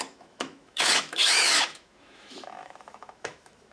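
Hercules cordless drill-driver backing out valve cover bolts: two short blips, then two brief runs of the motor, its pitch rising and falling, about half a second in. Light metallic clicking and rattling follow.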